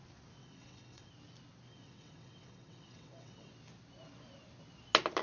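A bowl set down on a glass tabletop, a short clatter of sharp knocks near the end. Before that, a bird chirps faintly over and over in the background.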